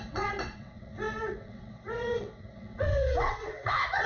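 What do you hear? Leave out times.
Rag-doll puppet characters chattering in wordless gibberish and giggling.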